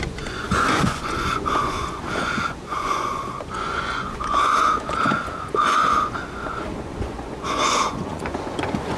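A man breathing heavily and rhythmically, about two breaths a second, with three louder gasps in the second half.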